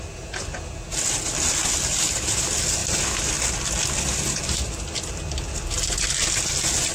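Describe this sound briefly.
Plastic wrapping crinkling and rustling as a new bearing is unwrapped by hand.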